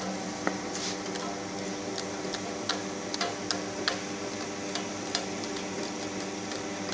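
Streamfeeder friction feeder and its belt conveyor running with a steady hum, feeding flat folding cartons. Irregular sharp clicks sound as the cartons are fed out one at a time.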